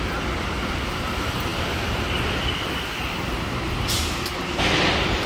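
City street traffic: a steady low rumble of passing vehicles, with a short hiss of air a little after three and a half seconds in, followed by a louder hiss lasting about a second.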